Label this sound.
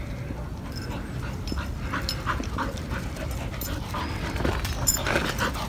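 dog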